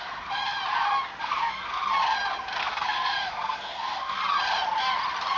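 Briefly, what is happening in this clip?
A large flock of migrating common cranes calling in flight overhead: many loud, rolling calls overlapping into a continuous chorus.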